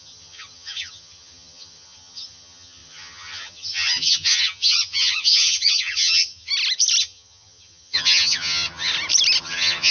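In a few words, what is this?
bird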